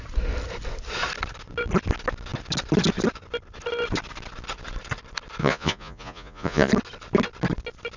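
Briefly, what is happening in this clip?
A spade digging and scraping in wet, sticky field soil to recover a metal-detector target, with the digger breathing hard.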